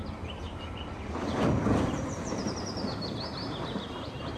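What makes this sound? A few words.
rumble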